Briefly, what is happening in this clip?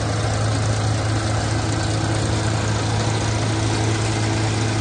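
Tractor-driven NVT thresher running steadily while chickpea plants are fed into it: a steady low tractor engine hum under the thresher's whirring drum.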